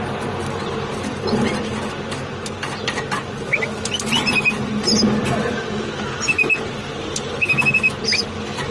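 Canaries chirping: short, high squeaky chirps in quick runs from about three and a half seconds in, over a faint low steady hum.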